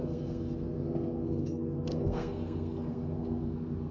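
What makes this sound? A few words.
boat motor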